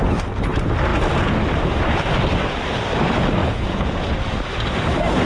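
Strong wind buffeting the microphone, rising and falling in gusts, over the rush of water along a J/70 sailboat's hull as it sails fast and heeled.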